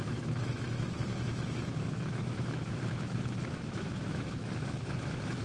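Injected nitro-burning A-fuel dragster engine idling steadily as the car rolls up toward the starting line.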